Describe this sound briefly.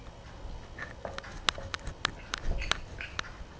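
Metal spoon clinking, tapping and scraping against glass dishes while lime juice is spooned out of a small glass bowl onto spices. The taps come irregularly, a few of them ringing briefly like glass.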